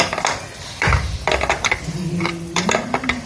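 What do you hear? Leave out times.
Adjustable steel wrench clinking and tapping against the metal fittings of a fuel pump as the fittings are tightened: an irregular string of sharp metallic clicks, a few of them loud.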